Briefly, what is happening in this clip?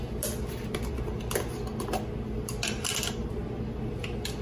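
Scattered small clicks and taps as a jar of bouillon paste, its lid and a spoon are handled and the jar is opened, over a steady low hum.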